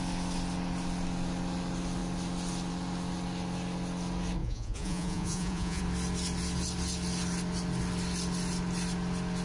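Motorised dog-wash pump running steadily with water hissing from a trigger spray nozzle on a coiled hose, a constant hum under the spray; it cuts out for a moment about four and a half seconds in.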